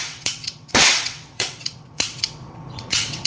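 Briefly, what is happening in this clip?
Toy cap-gun revolver firing.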